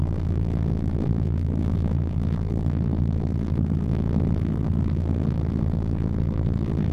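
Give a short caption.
City bus engine running at a steady pitch, heard from inside the bus while it travels at an even speed.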